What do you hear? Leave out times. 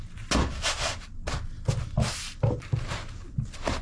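Sharp knocks and taps of dough, tray and utensils being handled.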